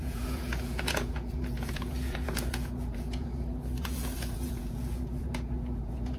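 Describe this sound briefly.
Light clicks and taps from gloved hands handling a small plastic cup of paint and a stick.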